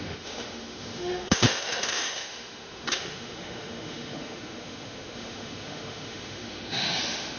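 A sharp metallic double click followed by about a second of clatter, then a single click a second and a half later, over a steady low hum; a short burst of rustling noise comes near the end.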